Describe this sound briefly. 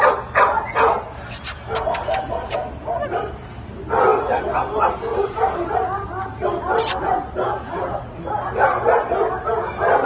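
A dog vocalising off and on.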